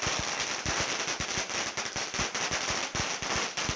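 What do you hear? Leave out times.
A long string of firecrackers hung from a pole going off in a dense, rapid, unbroken crackle of sharp bangs, starting suddenly as the fuse takes.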